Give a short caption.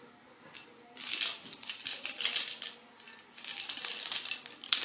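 Ragdoll kittens playing on a rug.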